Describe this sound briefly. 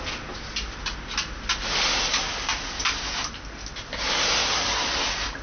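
Handheld sticky lint roller rolled over a cotton bedsheet: scattered sharp crackling ticks.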